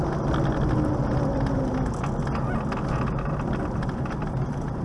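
Velocity light aircraft's engine and propeller running low, heard inside the cockpit as the plane rolls along the runway: a steady drone that slowly gets quieter, with a faint tone falling in pitch over the first two seconds.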